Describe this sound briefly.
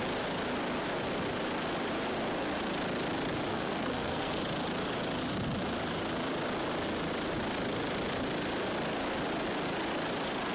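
Helicopter engine and rotor noise, very loud and unbroken.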